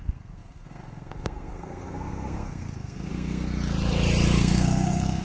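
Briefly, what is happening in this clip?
A motorbike passes close by at a steady pace.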